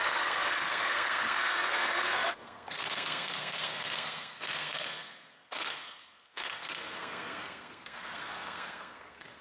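Airsoft electric rifles firing on full auto: one long rattling burst of about two and a half seconds, then a string of shorter, fainter bursts. It is suppressing fire sprayed at a window.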